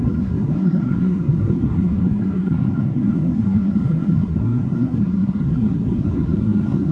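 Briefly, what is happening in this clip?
Jet airliner cabin noise in flight: a steady, dense low engine and airflow noise, with a faint steady whine above it.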